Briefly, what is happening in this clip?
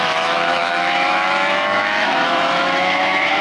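Several 1000cc superbikes racing past at high revs. Their engine notes climb in steps through the gears and sweep up and down as they pass, several bikes overlapping at once.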